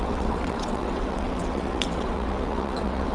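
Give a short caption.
Eating by hand: fingers squishing rice mixed with dal on a plastic plate, and chewing, heard as scattered small wet clicks over a steady background hiss and hum.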